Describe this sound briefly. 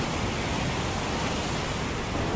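Thunderstorm.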